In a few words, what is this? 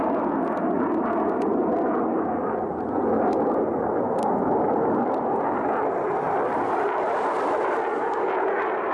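jet engine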